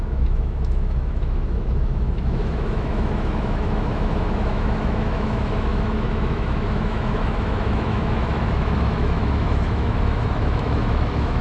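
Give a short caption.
Semi truck's diesel engine running at low speed, a steady low drone, as the tractor-trailer is slowly backed toward a loading dock.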